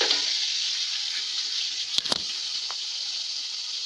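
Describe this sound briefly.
Onions, green chillies and tomatoes sizzling in hot ghee in a metal pot: a steady frying hiss, with a few sharp knocks of the steel ladle against the pot.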